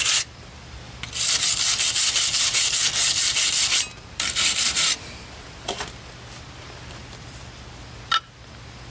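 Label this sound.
wire brush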